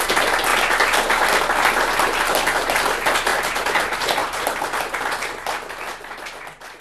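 Audience applauding at the end of a live jazz number, dense clapping that thins out and dies away near the end.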